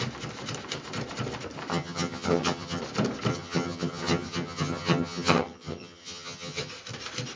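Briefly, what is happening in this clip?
A homemade wooden rebate plane, its iron a bench chisel, cutting a rebate in softwood in repeated short strokes.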